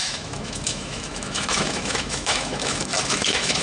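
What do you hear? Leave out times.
Packaging crinkling, crackling and tearing in irregular bursts as a new blank canvas is unwrapped by hand.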